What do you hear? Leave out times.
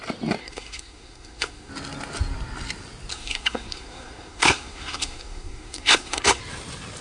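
A blade chopping at a wooden branch.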